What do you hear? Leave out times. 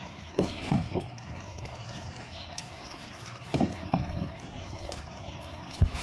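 Meat and green beans in tomato sauce sizzling in a wok.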